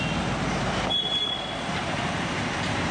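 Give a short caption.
City street traffic: motorcycles and cars passing with their engines running, and short horn toots now and then. The sound shifts abruptly several times.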